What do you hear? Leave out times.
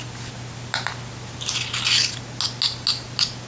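Metal tool scraping and cracking pressed eyeshadow out of its pans: scattered sharp clicks and scratchy runs, with bursts of rapid scraping, over a faint steady hum.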